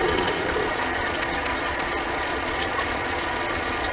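Bathroom sink tap running steadily into the basin: the hot tap is left open while the water is still cold, waiting for hot water to come through the pipes from the far end of the house.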